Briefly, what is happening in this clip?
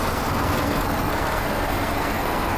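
City street ambience: a steady wash of traffic noise.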